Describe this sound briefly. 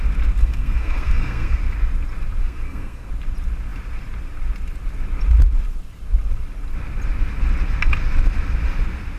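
Wind rumbling on a helmet camera's microphone as a mountain bike rolls fast down a dry, rocky dirt trail, with the hiss and rattle of the bike riding over the ground swelling and easing.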